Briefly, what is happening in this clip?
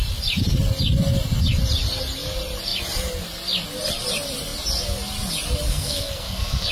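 Birds chirping steadily in quick repeated notes, with low cooing calls underneath.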